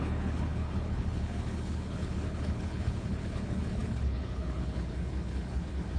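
Boat engine running steadily under way: a low rumble with a steady hiss over it.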